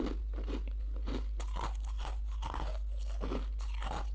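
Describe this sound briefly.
Close-up crunching and chewing of crunchy buckwheat chunks: a steady run of small crackling crunches.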